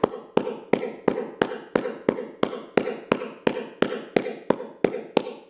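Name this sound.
tapping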